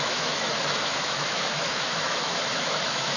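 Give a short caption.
Clear mountain stream babbling and rushing steadily.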